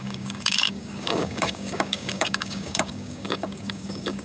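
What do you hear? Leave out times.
Screwdriver and hand work on a plastic car door trim: irregular sharp clicks, taps and small rattles as the pull handle is fitted and screwed in, over a faint steady low hum.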